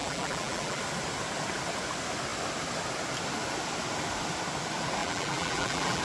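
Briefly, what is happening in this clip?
Mountain stream pouring down a small rocky cascade into a pool.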